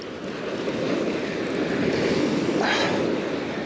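Small surf waves breaking and washing up a sandy beach, a steady rushing wash that swells and eases over a few seconds.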